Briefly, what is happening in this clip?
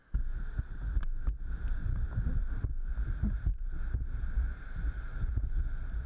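White-water rapids rushing loudly around an inflatable raft, with water splashing and buffeting a close action-camera microphone.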